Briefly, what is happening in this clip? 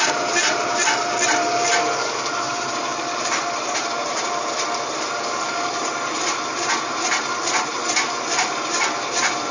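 MG-569 food dicing machine running while cutting pineapple into 4 mm cubes.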